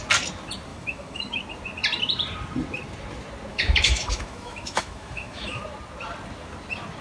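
Small birds chirping faintly in short, scattered high notes, in a few brief clusters; the busiest cluster comes about three and a half seconds in. There are a couple of sharp clicks in between.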